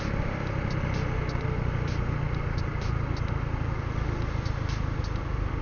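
Motorcycle riding at a steady speed, heard from the rider's own bike: a steady engine and road rumble with no changes of pace.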